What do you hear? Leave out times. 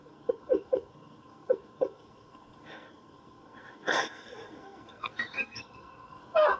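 A Miniature Pinscher barking.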